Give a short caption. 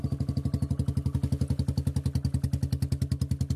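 Royal Enfield Classic 350's single-cylinder engine running under load as the motorcycle is ridden slowly through deep mud, in a steady rapid beat of firing pulses.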